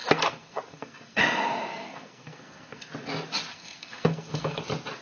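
Small metal toy chains clinking and plastic parts clicking as the chains are fitted onto an action figure's hands, with a sudden breathy puff about a second in.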